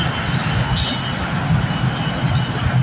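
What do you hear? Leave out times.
Volvo three-axle double-decker bus pulling slowly away from its stand, its diesel engine running low and steady.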